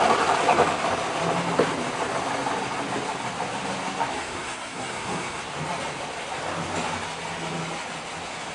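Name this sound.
model train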